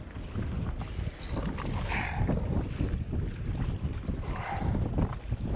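Wind buffeting the microphone in uneven low gusts, with choppy water lapping around the hull of a drifting personal watercraft.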